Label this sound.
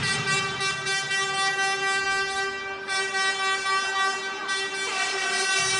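air horn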